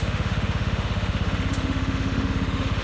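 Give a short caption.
Engine of a Kadıoğlu Vibrope EKO rope-type tree shaker running steadily with a fast, even pulsing beat, driving the rope that shakes a walnut tree.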